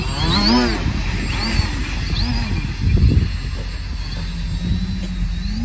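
Electric RC motors spinning the two propellers of a raft sledding across snow, whining up and falling back in pitch as the throttle is worked. A strong rise about half a second in is followed by a few shorter swells, and the sound settles into a steadier, lower drone near the end.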